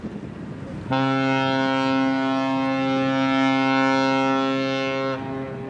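A ship's horn sounds one long, steady, deep blast of about four seconds, starting and stopping abruptly, with a faint trace of the tone lingering after it. Wind rumbles on the microphone before the blast.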